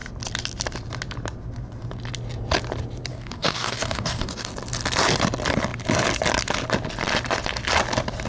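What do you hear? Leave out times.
Foil wrappers of 2019 Panini Illusions football card packs crinkling and tearing as the packs are opened by hand, with many small clicks and rustles of the cards being handled.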